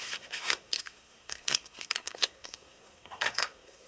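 Trading cards and their foil booster-pack wrapper being handled: a few quiet clusters of short rustles, crinkles and light clicks, as cards are slid and set down and the next pack is picked up.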